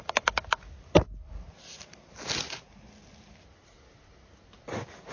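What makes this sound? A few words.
sizzling meat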